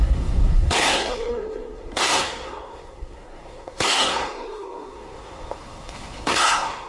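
Four shots from a Glock pistol in a Roni carbine conversion kit, fired at an uneven pace, each followed by a clear metallic ring that fades over about two seconds, the sound of a steel target being hit. A low rumble runs before the first shot.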